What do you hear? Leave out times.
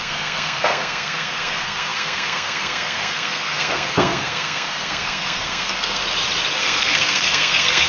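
HO-scale model train (electric locomotive with car-carrier wagons) running on KATO Unitrack past close by.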